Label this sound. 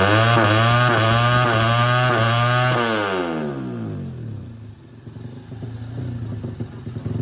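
motorcycle engine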